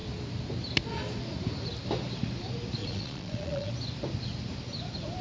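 Soft, brief clucking from fowl, with small birds chirping high and repeatedly in the background and a single sharp click about half a second in.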